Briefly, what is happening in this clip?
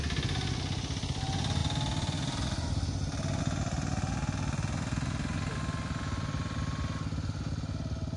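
Small vehicle engines idling.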